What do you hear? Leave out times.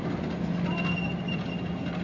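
Steady low diesel hum of a standing passenger train, its engines idling, with a thin high whine that comes and goes.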